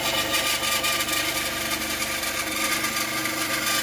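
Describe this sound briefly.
Benchtop bandsaw spinning up and running steadily, its blade cutting a small piece of wood along a marked bow-tie outline. The cutting comes in two long stretches with a short break in between, where only the motor and blade hum.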